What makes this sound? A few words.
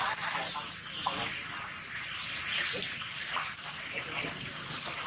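insects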